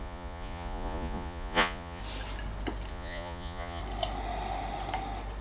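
Beer poured from a can into a tilted glass, a faint liquid pour starting about three and a half seconds in, after a single sharp tap or clink about one and a half seconds in and a few faint ticks.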